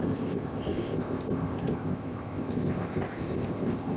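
Wind buffeting the microphone on a boat at sea, a gusty crackling rumble, over a faint steady hum.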